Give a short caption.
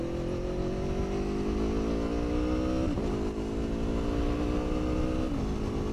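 Aprilia Tuono V4 Factory motorcycle's V4 engine accelerating.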